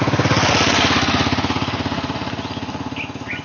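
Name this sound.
motorcycle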